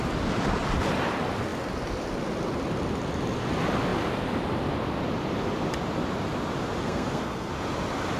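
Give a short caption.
Sea surf washing on the shore, a steady rushing that swells and eases with the waves, with wind buffeting the microphone.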